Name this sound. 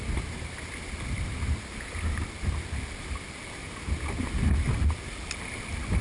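wind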